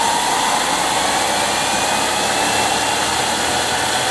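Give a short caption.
Dyson V6 cordless vacuum running on max power, sucking air through a turbo brush whose air turbine spins the brush roll. It starts, cuts out for an instant.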